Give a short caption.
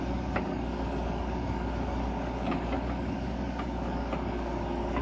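JCB 3DX backhoe loader's diesel engine running steadily while the backhoe arm digs.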